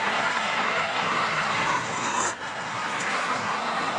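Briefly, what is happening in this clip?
Airbus A350's Rolls-Royce Trent XWB turbofans heard from a distance as the airliner rolls along the runway: a steady rush of jet engine noise.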